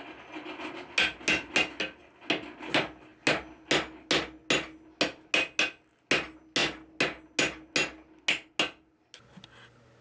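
Hand hammer forging a red-hot iron collar on the anvil: a rapid run of about thirty ringing blows at roughly four a second, with the anvil's ring carrying on between them. The hammering stops about eight and a half seconds in.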